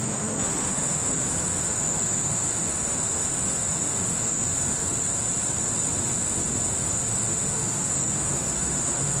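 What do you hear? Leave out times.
Crickets trilling in a steady, continuous high-pitched chorus.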